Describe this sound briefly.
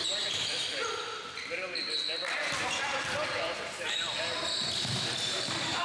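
Basketball game sounds in a gymnasium: the ball bouncing on the hardwood court, players calling out to each other, all echoing in the hall.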